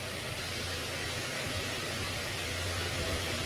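Steady background hiss with a low mechanical hum, like a fan or motor running, with no distinct knocks or voices.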